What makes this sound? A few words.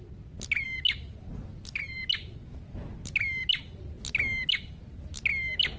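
tailorbird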